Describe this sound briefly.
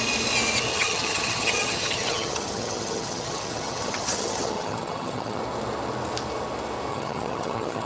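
Pork slices sizzling steadily on the perforated aluminium plate of a disposable charcoal grill.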